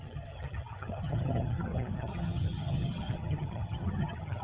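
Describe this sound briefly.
Scuba breathing heard underwater: a short regulator hiss on each breath in.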